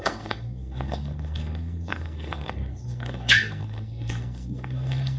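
Slime being stirred with a utensil in a plastic bowl as it thickens: irregular sticky squelches and scrapes, with one louder smack about three seconds in.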